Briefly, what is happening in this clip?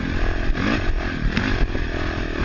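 Dirt bike engine running under changing throttle as the bike is ridden over rough dirt and grass, its pitch rising and falling as the rider opens and closes the throttle, over a steady low rumble.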